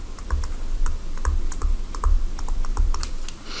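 Stylus tapping and scraping on a tablet screen while a word is handwritten: a string of light, irregular taps with faint low thumps.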